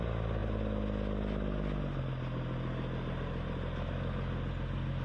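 Fire truck's diesel engine running: it holds a raised speed, then drops to a lower steady speed about one and a half seconds in.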